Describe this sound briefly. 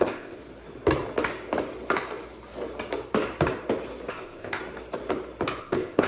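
Hockey stick blade and a dryland puck clacking on plastic shooting tiles during fast stickhandling.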